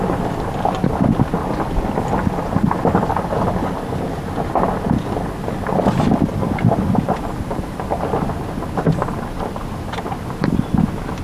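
Low, steady rumble of a car driving slowly, heard from inside the cabin, with scattered small clicks and knocks.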